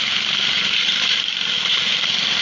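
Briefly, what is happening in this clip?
Go-kart engine running under throttle as heard on board, with other karts around.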